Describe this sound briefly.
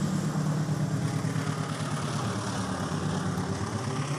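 A CC201 diesel-electric locomotive hauling a passenger train past.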